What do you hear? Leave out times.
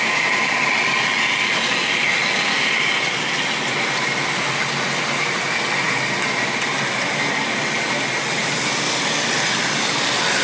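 OO-gauge model trains running on a layout: the steady whine of a locomotive's electric motor over the rattle of wagon wheels on the track, swelling slightly a few times as the train passes close.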